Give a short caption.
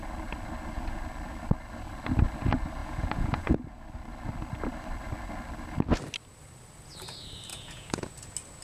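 Knocks and clicks of a handheld camera being handled, over a steady low rumble.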